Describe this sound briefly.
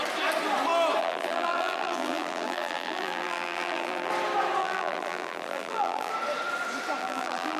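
Several people talking and calling out in a large sports hall, the voices overlapping without a pause.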